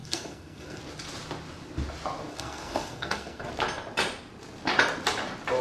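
Bubble wrap and a cardboard box being handled and pulled apart: irregular crinkling, rustling and scraping, with the loudest crackles about four and five seconds in.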